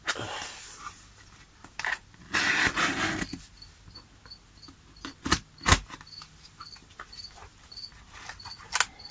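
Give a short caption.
Scissors cutting the packing tape on a cardboard box: sharp snips and clicks of the blades.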